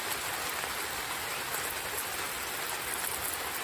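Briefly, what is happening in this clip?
Heavy rain falling in a steady hiss.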